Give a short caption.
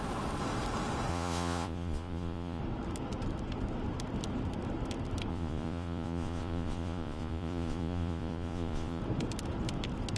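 Steady rumbling noise of wind and a vehicle with no voices.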